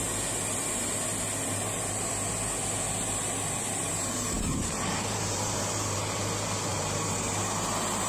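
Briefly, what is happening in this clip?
Steady machine noise: an even whirring hiss with a low electrical hum underneath, running without a break.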